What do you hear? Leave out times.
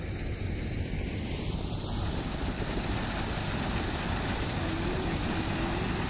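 Wind buffeting the microphone, a steady loud rumble over open riverside ground. In the last moment it gives way to a combine harvester running.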